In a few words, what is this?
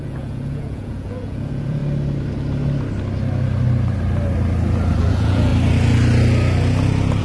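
vehicle engine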